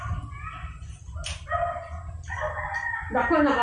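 A rooster crowing once: a loud call of a bit over a second with a wavering pitch, starting near the end.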